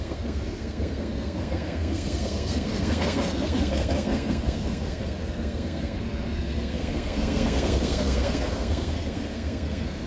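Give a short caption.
Freight train of ethanol tank cars rolling past close by: a steady, loud rumble of steel wheels on rail, with a few brief swells of higher hiss along the way.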